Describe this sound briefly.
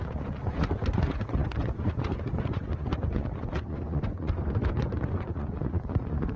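Heavy wind buffeting the phone's microphone in an open-top Mazda Miata at speed, over the car's road and engine noise, with frequent short crackles.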